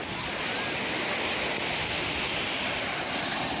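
Sea waves breaking and washing up a sandy beach: a steady rush of surf that swells a little about half a second in.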